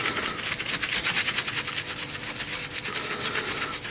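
A paintbrush scrubbing black printing ink into the grooves of a shellacked collagraph plate, in quick repeated scratchy strokes.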